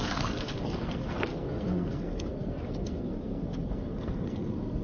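Steady rush of water from a dam spillway, with a hooked walleye splashing in the shallows over the first second or so and a few sharp clicks and taps.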